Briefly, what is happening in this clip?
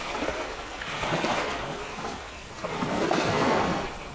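Sea waves washing onto a beach.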